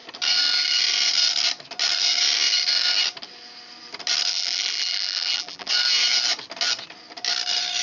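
Star LC-10 9-pin dot-matrix printer printing its built-in test page: a loud rasping buzz as the print head sweeps across each line, lasting about a second or more per pass. Short pauses between the passes come as the line feeds and the head turns back, about six passes in all.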